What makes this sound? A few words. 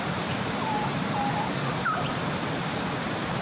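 bird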